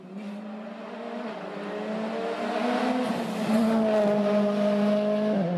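Rally car's engine approaching at speed and passing close by, growing louder to its peak about three and a half seconds in. The engine note drops sharply near the end.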